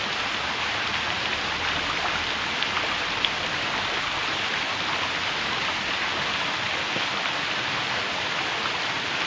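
Waterfall rushing steadily, a constant hiss of falling water, with one short click about three seconds in.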